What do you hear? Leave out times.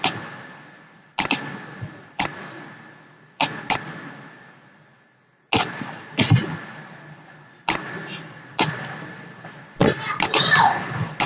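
Computer mouse clicking.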